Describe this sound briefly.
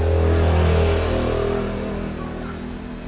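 A motor vehicle engine running past.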